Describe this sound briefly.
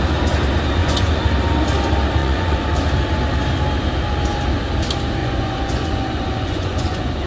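A KAI CC 203 diesel-electric locomotive's V8 diesel engine running while standing, with a thin whine sliding slowly down in pitch as the engine eases down after the engine test. The overall sound fades gradually, with sharp ticks now and then.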